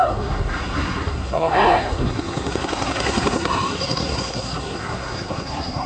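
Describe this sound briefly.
Steady low rumble of road and vehicle noise while moving along a busy market street.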